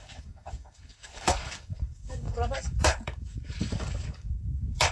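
Three sharp knocks on wood, a second and a half to two seconds apart, over a low rumble.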